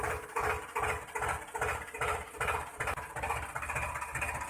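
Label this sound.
tractor engine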